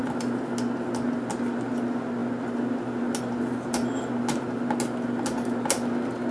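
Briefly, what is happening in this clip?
Small clicks and taps of hands handling a laptop LCD panel and its cable, over a steady electrical hum.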